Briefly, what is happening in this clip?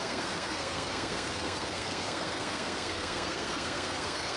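Steady rush of a forest stream running over rocks.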